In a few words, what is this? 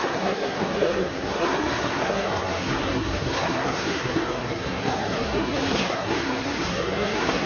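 freight train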